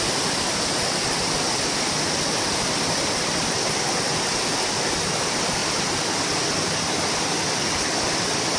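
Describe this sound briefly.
Srambang waterfall and the rocky stream below it: a steady, even rush of falling and running water.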